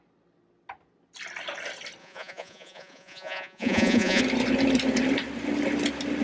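Hot coffee poured from a mug into a Vitamix blender jar holding ice. About four seconds in, the Vitamix motor starts and runs steadily, blending the coffee and ice; its pitch steps up slightly a second and a half later.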